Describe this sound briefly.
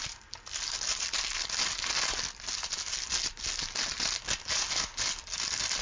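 Clear plastic wrapping crinkling and rustling as it is handled and pulled apart, in a rapid dense crackle.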